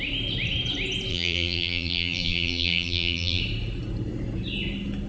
Lost Sister Trail, Francis Slocum State Recreation Area, Peru, IN, USA - Birdsong and motorboats, Lost Sister Trail, Francis Slocum State Recreation Area
Birdsong and motorboats heard on Lost Sister Trail in the Francis Slocum State Recreation Area. Recorded using a Zoom H1n recorder. Part of an Indiana Arts in the Parks Soundscape workshop sponsored by the Indiana Arts Commission and the Indiana Department of Natural Resources.